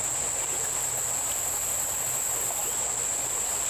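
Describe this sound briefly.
Steady high-pitched drone of insects over the even rush of a small mountain stream.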